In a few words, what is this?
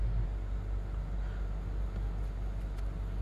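road traffic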